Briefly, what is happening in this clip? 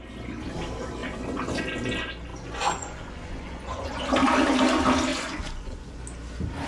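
Toilet flushed by its tank lever.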